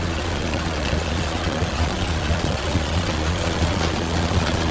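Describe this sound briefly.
Engine running steadily, driving an Allis-Chalmers Roto-Baler, a round baler.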